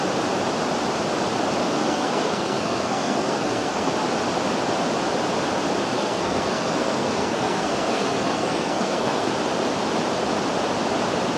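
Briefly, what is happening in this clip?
The Vydra, a mountain river, rushing steadily over its rocky rapids.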